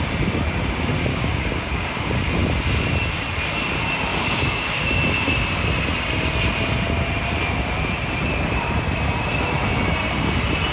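Jet engines of Blue Angels F/A-18 Super Hornets running at ground power as they taxi: a steady high whine over a low, noisy rumble, the whine drifting slightly in pitch.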